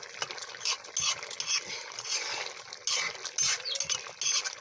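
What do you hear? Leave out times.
Long metal spatula stirring a simmering brinjal and dry-fish curry in a kadai, scraping and clinking against the pan over a steady bubbling hiss.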